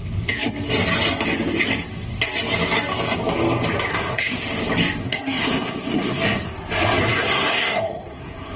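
Chopped okra being mixed in a bowl by hand and with a spoon: irregular rustling and scraping with a few sharp clicks.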